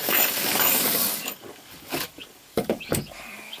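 Handling noise as a wooden handrail section and tools are moved on a plywood floor: about a second and a half of rustling and scraping, then three sharp knocks and clicks.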